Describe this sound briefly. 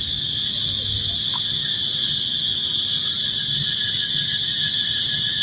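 Steady, high-pitched chorus of forest insects droning without a break, with a few faint short chirps over it.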